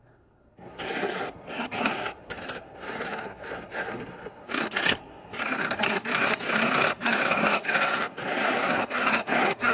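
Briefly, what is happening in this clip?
A turning tool cutting into a wooden log spinning on a lathe, throwing shavings.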